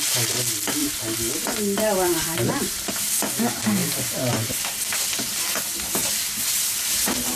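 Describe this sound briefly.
Pork intestine frying in a hot pan with a steady sizzle, stirred over and over, with short scraping clicks of the utensil against the pan.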